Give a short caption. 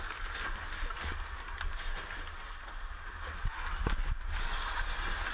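Firefighting inside a smoke-filled burning building, picked up by a helmet camera: a steady rushing, sloshing noise over a heavy deep rumble, with scattered knocks and clicks.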